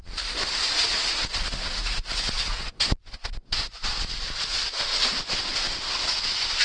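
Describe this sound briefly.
Loud, steady rush of a cave streamway, with splashing as a caver wades through the water.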